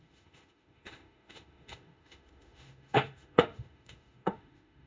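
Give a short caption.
Deck of tarot cards being shuffled by hand, the cards slapping together in a string of light clicks.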